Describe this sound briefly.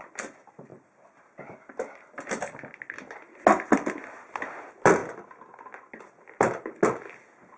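Irregular knocks and clatters of a big red ball being batted and pushed about by a small dog, bumping on a metal-topped surface and the floor.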